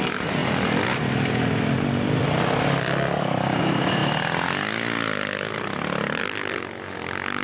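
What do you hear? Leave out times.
Motocross dirt bike engines racing, revving up and easing off over and over, so the pitch keeps rising and falling.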